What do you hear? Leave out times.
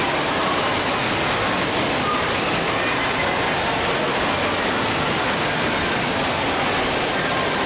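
Constant rushing water and hall din of an indoor water park, steady and unchanging, with faint voices in the mix.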